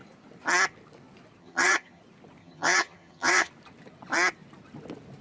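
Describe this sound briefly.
A duck quacking.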